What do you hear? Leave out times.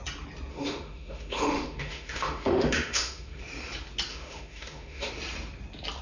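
Close-up eating sounds: chewing, wet mouth smacks and small clicks as chicken chaap and paratha are eaten by hand.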